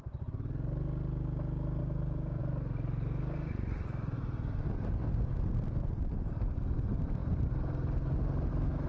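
Royal Enfield Classic 350 single-cylinder engine thumping slowly at first, then pulling away and running steadily. Its note changes and turns rougher about three and a half seconds in.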